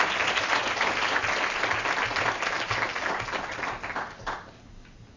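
Audience applauding, the clapping dying away about three-quarters of the way through.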